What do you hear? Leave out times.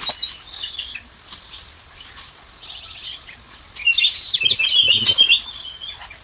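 Steady, high-pitched chorus of insects, with a bird calling in quick chirpy bursts several times.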